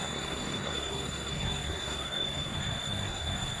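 Steady outdoor background noise with a constant high-pitched whine; no distinct handling sounds stand out.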